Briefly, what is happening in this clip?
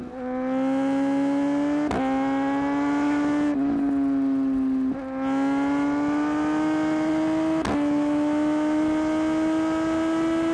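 Suzuki GSX-S1000 inline-four engine slowing off the throttle.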